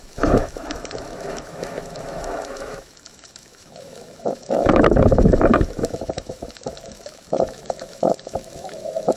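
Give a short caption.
Underwater noise picked up through a camera housing: water sloshing and bubbling, with scattered sharp knocks.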